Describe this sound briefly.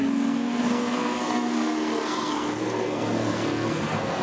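Engines of racing sport trucks running hard around a short oval, several engine notes at once that rise and fall slightly as the trucks lap.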